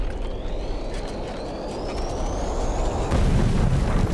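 A thin whine rising in pitch over about three seconds over a low rumble, then a nitroglycerin explosion about three seconds in: a sudden blast followed by a deep, loud rumbling boom.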